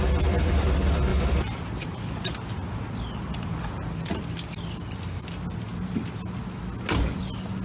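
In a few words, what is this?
burnout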